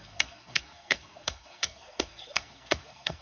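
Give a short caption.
Steady trickle of running water.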